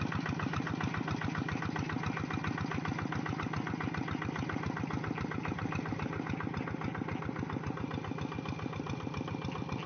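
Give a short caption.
Single-cylinder diesel engine of a two-wheel hand tractor chugging steadily under load as it drags a leveling board through flooded paddy mud. It grows gradually fainter as the tractor moves away.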